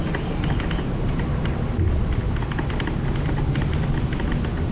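Footsteps tapping on a concrete quay over a steady low rumble, with a single thump about two seconds in.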